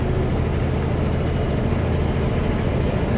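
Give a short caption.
Kenworth W900L semi truck's diesel engine droning steadily as heard inside the cab while driving, under tyre and road noise on a wet highway.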